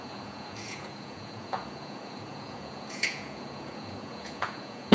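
Hand tools being worked on a workbench: several light clicks and snips of clippers trimming rope cord, then a louder knock near the end.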